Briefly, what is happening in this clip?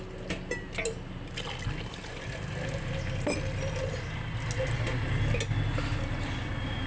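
Thai green tea being poured through a cloth tea filter into a stainless steel pot.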